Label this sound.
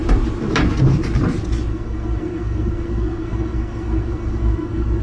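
cutting board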